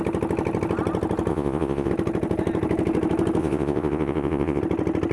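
The wooden river boat's small stern-mounted engine running steadily under way, a fast, even chugging of about eleven beats a second.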